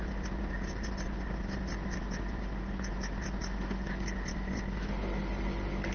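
Scissors snipping through cotton T-shirt fabric, cutting off the thick folded hem: a faint, quick run of short snips, about three a second.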